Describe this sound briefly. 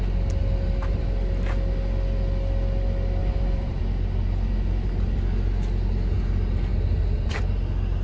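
Idling diesel engine, a steady low rumble.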